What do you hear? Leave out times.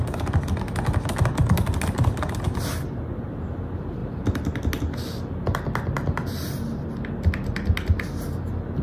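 Mechanical keyboard with Kailh Night Orchid Pro switches being typed on.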